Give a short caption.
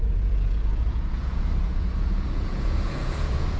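Car driving along a road: a steady low engine and tyre rumble.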